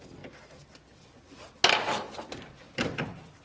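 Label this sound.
wrench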